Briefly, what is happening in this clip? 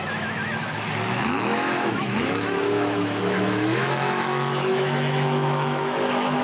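Monster truck's supercharged V8 engine revving hard through a donut run, its pitch rising and falling over and over.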